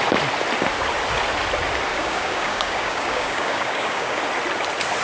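River water flowing steadily over the rocks. Right at the start come two sharp knocks, boot footfalls on the boulders as he steps across them.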